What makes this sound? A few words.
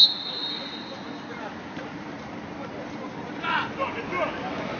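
referee whistle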